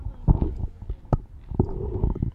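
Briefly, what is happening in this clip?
Indistinct, muffled voices and a few knocks close to the microphone.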